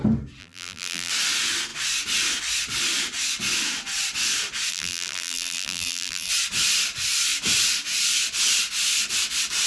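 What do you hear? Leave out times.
Coarse sandpaper rubbed by hand over the planed face of a wooden board.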